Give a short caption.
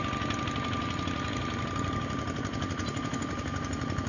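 Single-cylinder diesel engine of a two-wheel walking tractor running steadily under load as it drags a levelling board through flooded paddy mud, a fast, even beat with a steady high whine over it.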